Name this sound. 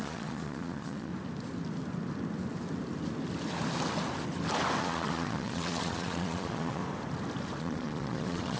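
noise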